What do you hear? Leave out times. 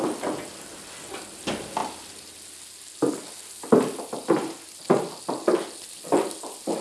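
Kitchen cooking sounds.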